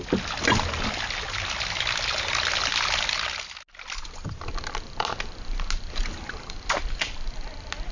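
Water trickling and sloshing around a wooden canoe, with a sharp knock about half a second in and a few fainter clicks later. The sound drops out for a moment near the middle.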